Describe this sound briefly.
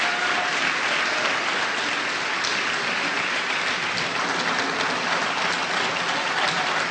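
Audience applauding.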